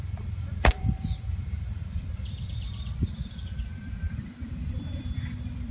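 Outdoor ambience: a low, steady rumble of wind on the microphone, a single sharp click about a second in, and faint bird chirps a few seconds in. A faint steady hum comes in after about four seconds.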